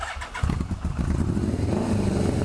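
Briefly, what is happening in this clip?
Yamaha VMAX V4 motorcycle engine starting and idling.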